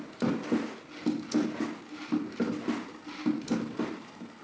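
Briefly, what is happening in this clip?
A plastic spin-mop bucket's spinner basket being spun by pumping the mop handle up and down, wringing the wet microfiber mop head.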